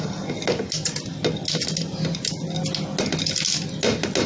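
Light clicks and clinks of kitchen utensils against dishes as banana is put into the mixer jar, scattered at first and then coming quickly near the end.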